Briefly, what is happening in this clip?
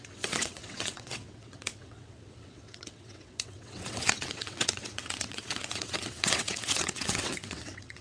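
A plastic chip bag crinkling as a hand rummages in it, and potato chips crunching as they are bitten and chewed, in three irregular bouts of crackling.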